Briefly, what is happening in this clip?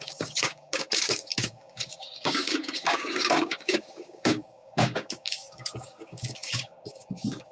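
A box of 2014-15 Panini Court Kings basketball cards being opened by hand: its plastic and foil wrapping torn and crinkled.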